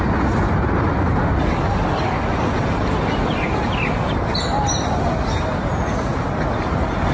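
Steady outdoor background noise, with small birds chirping a few times, mostly in the middle of the stretch.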